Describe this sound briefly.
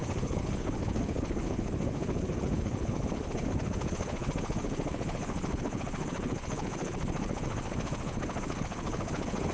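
Helicopter in flight, heard from on board: a steady, unbroken engine and rotor noise that stays even in level throughout.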